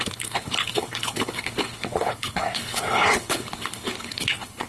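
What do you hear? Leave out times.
Close-miked chewing of food, with many short wet mouth clicks.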